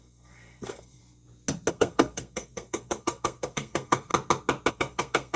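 A rapid, even run of sharp knocks, about seven a second, starting about one and a half seconds in and going on to near the end, after a single knock about half a second in. A packed bath bomb mold is being tapped to free the bath bomb from it.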